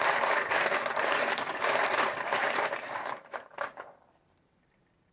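Poker chips clattering as a hand stirs through them in a bag: a dense run of clicking that ends with a couple of separate clicks about three and a half seconds in.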